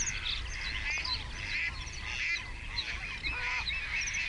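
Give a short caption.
A dense chorus of many birds calling at once, with overlapping honking calls and high, quickly repeated chirps.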